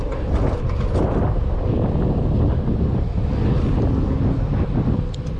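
Wind buffeting the microphone over the rolling rumble of a 700c single-speed bicycle's tyres on asphalt while riding.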